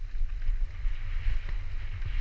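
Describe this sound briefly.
Mountain bike descending a rough, rocky trail, with heavy wind rumble on the camera's microphone and frequent knocks and rattles as the tyres and bike hit rocks and bumps.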